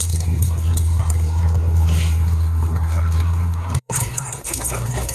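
A steady low rumble on the microphone that drops out for an instant about three-quarters of the way through, with faint jingling clicks like dog collar tags as dogs wrestle and run.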